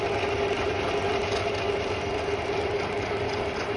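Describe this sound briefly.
Small vertical milling machine running with a fly cutter facing the top of a bogie stretcher casting: a steady machine hum with a continuous cutting noise.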